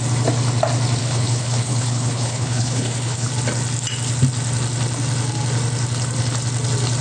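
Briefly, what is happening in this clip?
Bacon sizzling and frying in a pan, a steady hiss with a few light clicks.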